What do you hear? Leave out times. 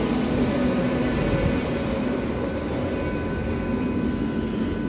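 Berlin U-Bahn train of the H01 series arriving at an underground station.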